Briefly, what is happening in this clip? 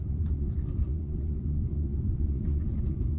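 Jet airliner on the ground after landing, heard inside the cabin: a loud, steady rumble of engines and wheels rolling on the runway and taxiway.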